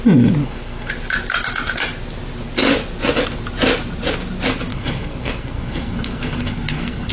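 A short falling "mm" from the eater, then crunchy rice cracker nuggets being bitten into: a quick run of sharp crunches about a second in. After that come softer, scattered crunching chews that thin out.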